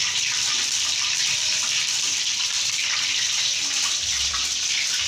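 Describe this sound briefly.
Hot oil sizzling steadily in a wok as food deep-fries, with a few sharp clicks of a metal strainer and spatula against the pan.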